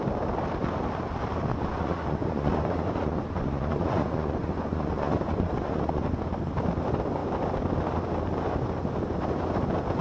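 Steady wind rush on the microphone of a camera on a Harley-Davidson cruising at highway speed, with the motorcycle's engine running low and steady underneath.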